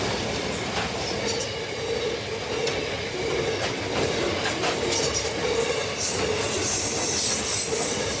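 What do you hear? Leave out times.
Grain train passing close by.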